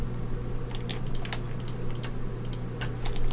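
Computer keyboard and mouse clicking: a string of light, irregular clicks as keys are tapped and vertices are clicked.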